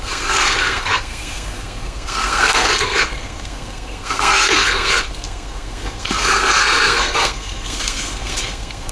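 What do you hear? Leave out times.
Kitchen knife drawn through rolled paratha dough, the blade rasping against the surface beneath as it cuts strips.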